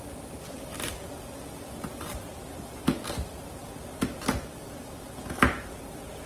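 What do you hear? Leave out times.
Kitchen knife chopping carrots on a plastic cutting board: irregular knocks, about eight of them.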